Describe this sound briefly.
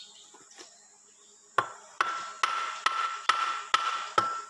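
Irregular sharp metal knocks and clanks as steel parts of a differential gear housing are struck with a hammer and handled during assembly.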